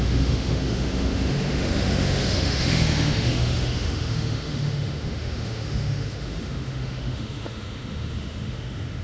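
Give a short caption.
Motor traffic on a wet road.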